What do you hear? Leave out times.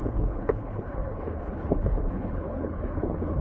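Car engine running, a steady low rumble.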